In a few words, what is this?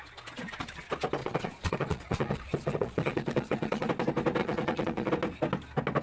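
hand tool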